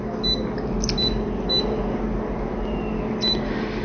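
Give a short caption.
Konica Minolta copier's touchscreen giving short high beeps, about ten at irregular intervals, as its colour-adjustment settings are tapped, under a low steady hum.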